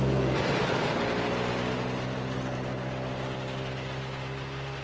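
Snowmobile engine running at a steady pitch, gradually getting quieter.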